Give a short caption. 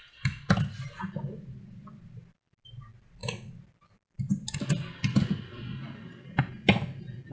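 Typing on a computer keyboard: runs of quick keystroke clicks broken by short pauses.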